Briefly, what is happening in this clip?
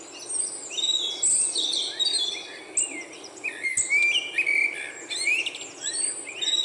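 A chorus of several songbirds chirping and singing: dense, overlapping short high calls and trills over a steady low background noise.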